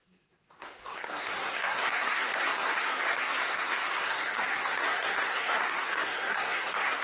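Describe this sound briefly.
A brass quartet of two trumpets and two trombones cuts off on a short final chord.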